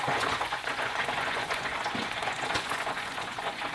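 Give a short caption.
Battered boneless chicken deep-frying in a pot of hot oil: a dense, crackling sizzle of bubbling oil.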